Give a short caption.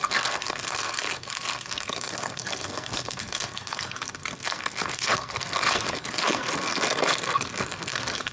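Foil wrapper of an Upper Deck Black Diamond hockey card pack being torn open and crumpled in the hands.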